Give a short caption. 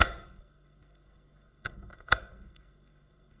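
On/off power switches being flipped.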